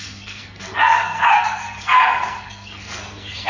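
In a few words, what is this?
parrot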